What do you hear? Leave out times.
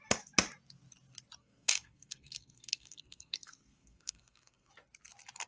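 Eggs being cracked against a bowl and dropped into a dry mix of ground corn, sprouted grain and crushed boiled eggs: a few sharp cracks and clinks.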